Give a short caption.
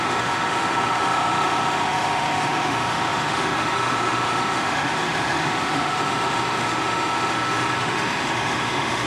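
Sharp 8x20 automatic cylindrical grinder running its traverse cycle: a steady machine whine made of several even tones over a hiss.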